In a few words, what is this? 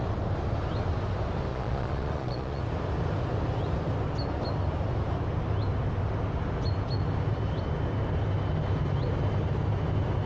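ship engine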